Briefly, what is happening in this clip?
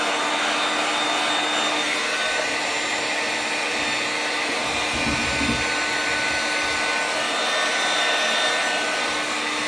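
Electric air-moving motor running steadily with a rushing whine, the vacuum-forming setup working the wrap film onto the steering-wheel trim.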